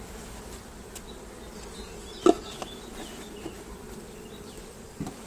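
Honeybees buzzing in a steady hum, with a single sharp knock about two and a half seconds in.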